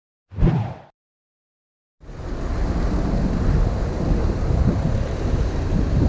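Wind buffeting a handlebar camera's microphone on a moving bicycle, with a low street and traffic rumble. It starts about two seconds in, after silence broken by one short burst of sound about half a second in.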